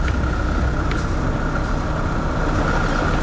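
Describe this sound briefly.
Steady engine and road noise of a vehicle driving along a paved road.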